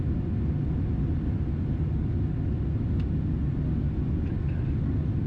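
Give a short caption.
Steady low rumble of a Boeing 787-9's engines and airflow heard from inside the passenger cabin, even and unchanging.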